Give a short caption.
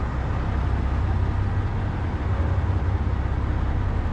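Diesel railcar engine idling steadily while the train stands at a platform, a constant low rumble.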